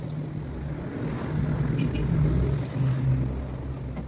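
A low motor rumble that grows louder toward the middle and fades away near the end.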